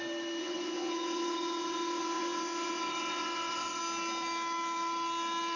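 Spindle of a CNC wood machining center cutting solid wood: a steady pitched whine that holds its pitch, over the hiss of the cut.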